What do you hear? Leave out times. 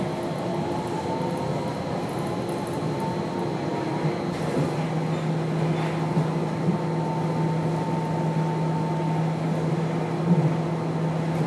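Running noise inside a rubber-tyred automated people-mover car on its guideway.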